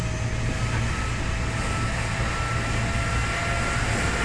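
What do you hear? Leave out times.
Running noise inside a Tokyo Metro 05 series electric train car.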